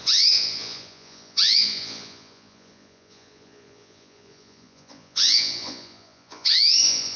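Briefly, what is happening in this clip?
Recessive white canary giving four short, rising call notes in two pairs.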